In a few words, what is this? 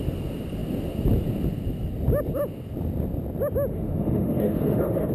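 dog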